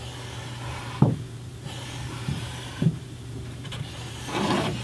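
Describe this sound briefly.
Marker and paper template scraping and rubbing against a car's firewall as the template is traced: scratchy rubbing in patches, with a few light knocks, over a steady low hum.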